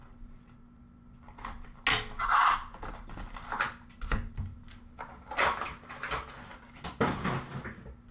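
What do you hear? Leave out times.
Cardboard trading-card hobby box being opened and its packs pulled out: cardboard tearing and scraping, with scattered taps and rustles.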